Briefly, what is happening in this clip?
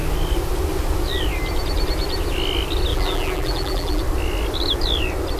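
Eurasian skylark singing on and on, a fast, unbroken stream of high chirps and trills, over a low steady rumble of distant traffic.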